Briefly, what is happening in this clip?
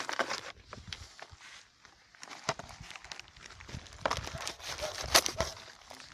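Plastic packaging bag crinkling and rustling in irregular crackles as it is handled and cut open with a knife.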